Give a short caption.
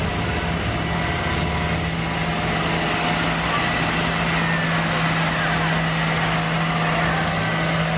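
John Deere farm tractors driving past, their diesel engines running with a steady hum.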